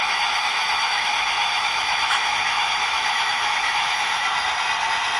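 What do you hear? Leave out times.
Model diesel locomotive sound decoder (Soundtraxx Tsunami) playing a steady diesel engine sound through a small onboard speaker, thin with little bass, while the model runs on its track.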